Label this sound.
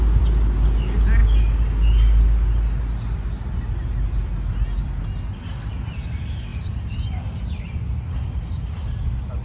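outdoor ambience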